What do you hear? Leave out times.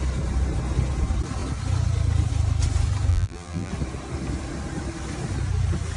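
A continuous low rumble, fluctuating in level.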